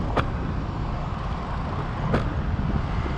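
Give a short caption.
Steady low rumble of street traffic, with four short sharp clicks spread through it.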